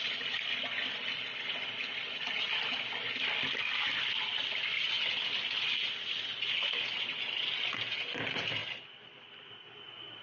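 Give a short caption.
Tap water running onto eggplant slices in a plastic colander in a stainless-steel sink, with scattered knocks of the slices and colander.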